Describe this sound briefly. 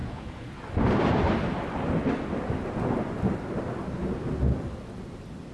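Thunder.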